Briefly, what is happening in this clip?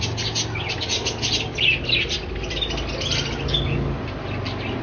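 Pet parrots giving short chirps and clicks, with occasional squawks, on and off.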